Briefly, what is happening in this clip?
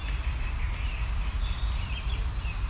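Birds chirping and singing in woodland: many short, high calls scattered through, over a steady low rumble.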